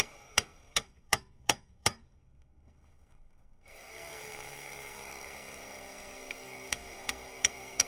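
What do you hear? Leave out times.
Construction tools.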